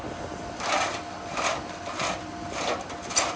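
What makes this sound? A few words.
construction machinery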